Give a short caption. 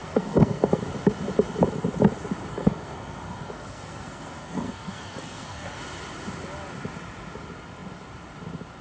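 Busy city street ambience: a steady hum of distant traffic and crowd, with passers-by talking.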